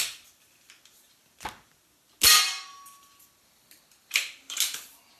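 Diana 240 Classic .177 break-barrel spring-piston air rifle fired once: a sharp crack with a brief ringing tone, the loudest sound, about two and a half seconds in. Fainter clicks and knocks come before and after it.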